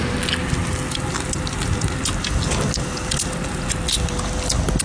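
Irregular small sharp clicks and crackles, a few every second, over a faint steady hum.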